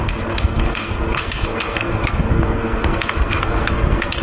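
A puppy gnawing on a hard chew horn: irregular sharp clicks and scrapes of teeth against the horn, over a steady low background hum.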